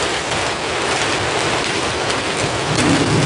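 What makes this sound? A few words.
rain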